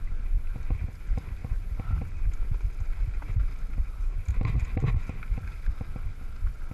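Mountain bike rolling down a rough dirt singletrack, heard from a camera riding on the bike or rider: a steady rumble of tyres on dirt with the bike rattling and knocking over bumps. There are a couple of harder jolts about four seconds in.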